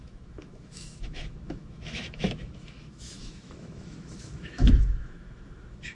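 Handling noises as a small plastic gauge pod and its loose wires are held and shifted against the dash: scattered light clicks and rustles, then one loud deep thump about five seconds in.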